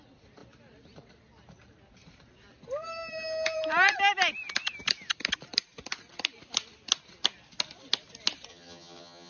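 A horse neighing: one long call held level for about a second, then breaking into a wavering trill. After it comes a string of sharp clicks, about three a second, that fade out.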